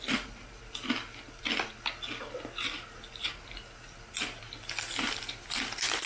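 A person crunching and chewing Ruffles ridged potato chips, with short crisp crackles coming every half second or so. Near the end comes a louder, denser rustle as the chip bag is lifted.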